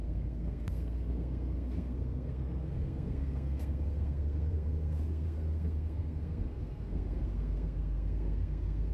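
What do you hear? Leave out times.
Steady low rumble of a car driving on a wet road, heard from inside the cabin.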